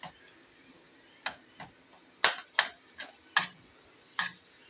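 Metal ladle knocking and scraping against a metal karahi while stirring chopped tomatoes cooking down in oil: about ten irregular clinks, louder and closer together from about halfway through.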